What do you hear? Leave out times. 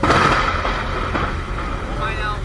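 Close thunder from nearby lightning strikes.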